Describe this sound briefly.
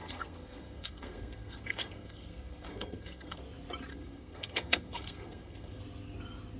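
Close-up eating sounds.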